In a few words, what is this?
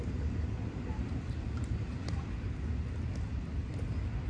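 pickleball paddle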